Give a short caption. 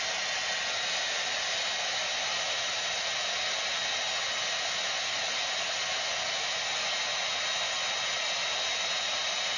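Hand-held hair dryer running steadily.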